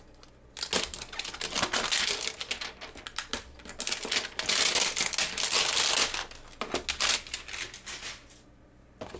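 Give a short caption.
Cardboard trading-card boxes handled and set down with scattered light knocks and rustles.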